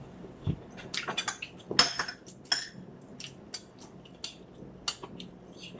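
Metal spoon clinking and scraping against a plate while eating: a scatter of light clicks, busiest in the first three seconds and thinning out after.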